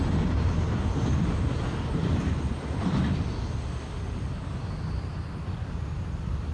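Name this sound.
freight train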